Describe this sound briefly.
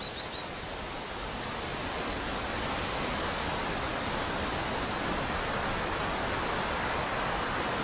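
Forest ambience.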